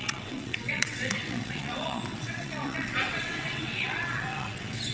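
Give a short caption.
Basketball being dribbled and bounced on a hard court during a game, under continuous shouting and chatter from players and spectators.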